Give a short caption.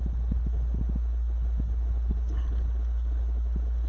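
Steady low hum of an electric fan running, with scattered soft knocks as a plastic tumbler is handled and sipped from.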